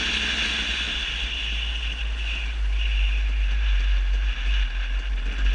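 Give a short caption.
KTM 250 EXC two-stroke dirt bike engine running while riding a dirt road, under heavy wind rumble on the microphone.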